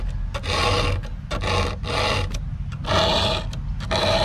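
A round file is drawn by hand through the cutter teeth of a chainsaw chain, sharpening it. There are about five even file strokes, roughly one a second, each lasting about half a second.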